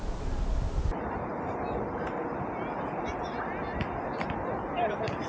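Gusty low rumble, like wind on the microphone, that cuts off abruptly about a second in. Then quieter outdoor ambience with faint, distant voices of players calling across a grass field and a few light clicks.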